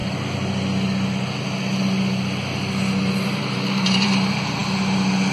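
Lawn mower engine running steadily, with an even low hum that holds the same pitch throughout.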